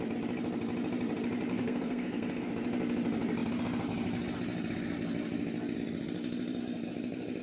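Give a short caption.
Jonsered 2186 two-stroke chainsaw running steadily with a 32-inch bar.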